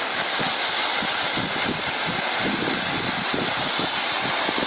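Ground fountain firework spraying a tall jet of sparks, with a loud, steady hiss.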